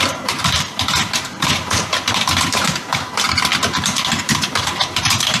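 Computer keyboard typing: faint, quick, irregular keystrokes as commands are entered in a terminal.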